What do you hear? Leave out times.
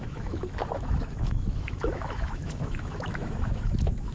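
Water sloshing and splashing around a kayak in irregular bursts, over a steady low rumble of wind on the microphone.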